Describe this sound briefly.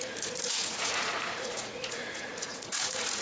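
Huskies and akitas moving about on wet paving tiles: paws and claws scuffing and splashing in a steady crackly noise, with four sharp knocks spread through it.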